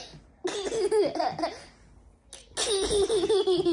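A toddler boy laughing hard in three high-pitched bouts, with short pauses between them.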